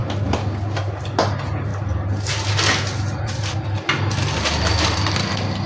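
Kitchen handling sounds: a sheet of paper crinkling as it is peeled off a marble board, and a coconut barfi ball being patted and set down, with a few light knocks. A steady low hum runs underneath.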